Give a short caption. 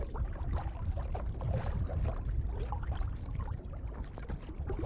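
Kayak paddling: the paddle blades dip and pull through the water with splashes, drips and small gurgles. A steady low rumble runs underneath.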